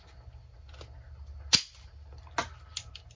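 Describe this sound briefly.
Beretta Pico .380 pocket pistol being worked by hand.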